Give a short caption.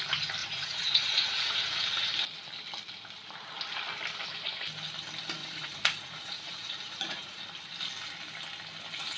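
Urad dal vadas deep-frying in hot oil.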